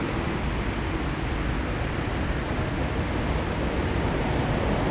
berlin wall of sound-falkenseer str. j.dickens160909